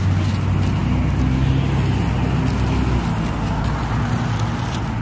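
Road traffic on a city street: cars driving past, a steady low rumble of engines and tyres.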